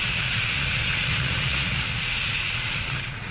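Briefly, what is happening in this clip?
Wind rushing over the microphone of a skydiver's body-mounted camera under an open parachute canopy. It starts suddenly after a moment of silence and slowly fades.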